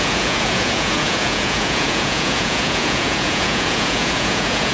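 Wide waterfall pouring over a dam spillway and crashing into the river just below: a loud, steady rush of falling water.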